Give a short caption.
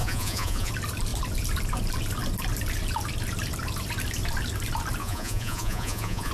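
Water dripping and trickling, many small irregular drips over a steady low hum.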